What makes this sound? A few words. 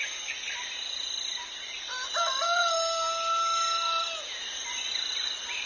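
rooster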